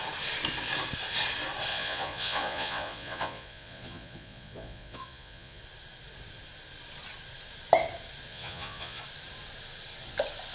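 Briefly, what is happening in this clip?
Red chilli, salt and turmeric spice water poured onto dry-roasted spices in a hot metal pot.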